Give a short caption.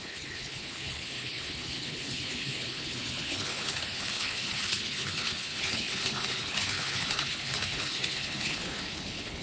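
N-gauge model train running on the track: a steady rolling rattle with light clicking at the rail joints.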